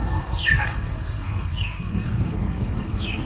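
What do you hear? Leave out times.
Birds chirping.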